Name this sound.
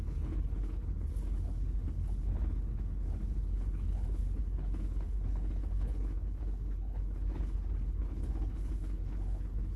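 motorhome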